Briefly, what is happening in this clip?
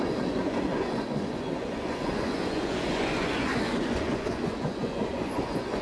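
Freight train tank cars rolling past, steel wheels clicking and clattering over the rail joints over a steady rumble.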